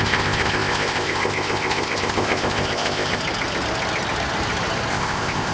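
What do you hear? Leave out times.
Vintage tractor engines running as the tractors drive slowly past one after another, with people talking over them.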